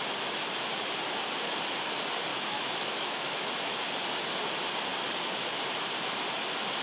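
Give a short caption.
A waterfall with a drop of over 30 metres, white water pouring down a rock wall: a steady, unbroken rush.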